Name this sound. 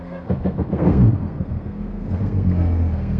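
jet ski engine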